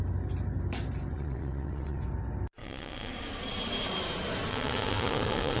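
Steady low drone of a ship's engine under wind and sea noise, with a few light clicks. About two and a half seconds in it cuts off abruptly, and a duller rushing noise of wind and water takes over.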